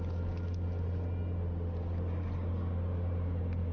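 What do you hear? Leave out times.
Brushcat rotary brush cutter running on a skid-steer loader, a steady, unbroken machine drone from the engine and spinning cutter. Scattered sharp cracks and snaps of brush being cut come through it a handful of times.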